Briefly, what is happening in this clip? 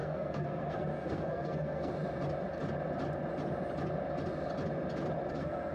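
Potter's wheel running with a steady motor hum while a clay plate spins under the potter's wet fingers.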